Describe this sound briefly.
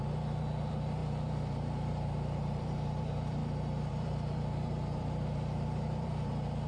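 Portable bandsaw sawmill.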